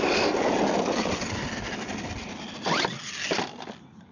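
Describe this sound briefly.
Losi LMT radio-controlled monster truck running on a 2S battery: its electric motor and drivetrain whine, rising and falling in pitch as the throttle is worked, in several runs broken by short pauses, with tyre and chassis noise from the dirt track.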